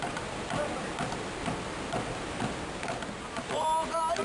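Sharp struck beats about two a second over a steady rush of creek water, then about three and a half seconds in a group of men starts singing loudly in a traditional chant for the dance.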